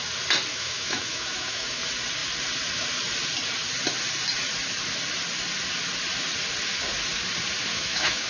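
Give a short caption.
Shredded cabbage, tomato and onion sizzling in a metal wok while a spatula stirs them, with a few short clicks as the spatula scrapes and taps the pan.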